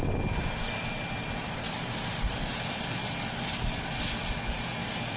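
Over-the-range microwave's exhaust blower running steadily with a faint steady whine, pushing air out the top vent into the foil duct: the blower has been flipped and now works correctly. A brief low rumble at the very start and a few light crinkles of plastic later on.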